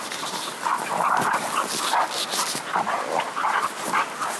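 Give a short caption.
Two dogs play-wrestling, faintly panting and making short, irregular huffing noises.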